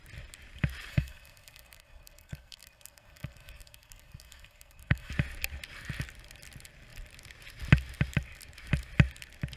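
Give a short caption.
Skis hissing and swishing through deep powder snow on a fast descent.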